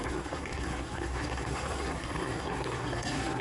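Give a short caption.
Chicken and spinach soup boiling in a glass pot with a steady bubbling.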